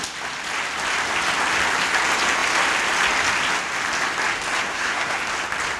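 A large audience applauding. The clapping swells over the first second or so, holds strong and steady through the middle, and eases off a little near the end.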